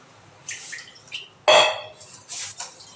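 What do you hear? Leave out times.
Stainless steel cookware being handled: scattered light knocks and scrapes.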